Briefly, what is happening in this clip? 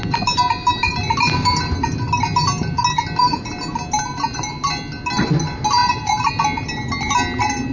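Several livestock bells worn by grazing Haflinger and draft horses, clanking irregularly and ringing on as the animals move.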